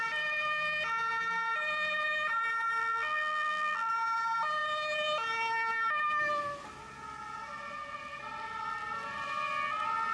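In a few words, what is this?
siren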